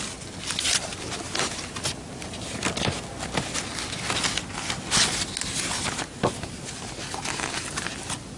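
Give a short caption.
Paper booklets and a cardboard phone box being handled by hand: rustling, crinkling and light taps.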